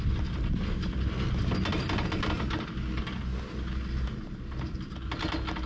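Poma double chairlift's haul rope and sheave wheels clicking and clattering over a steady low rumble. The clatter comes in two dense runs, about two seconds in and again about five and a half seconds in.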